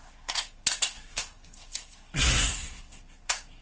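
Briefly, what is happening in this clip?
Paper towel being folded around a block of tofu and fastened with scotch tape: a string of short, sharp crackles.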